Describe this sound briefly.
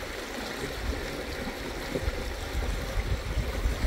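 Steady rush and splash of sea water.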